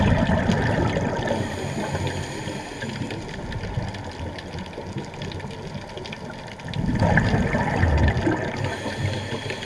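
Underwater recording of steady water noise, with two louder rushing swells of water: one at the start and one about seven seconds in.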